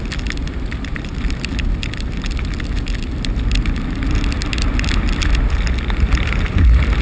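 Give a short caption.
Dog sled pulled by a team of Siberian huskies moving over snow: a steady crackling, scraping hiss of runners and paws on the snowy trail over a low rumble.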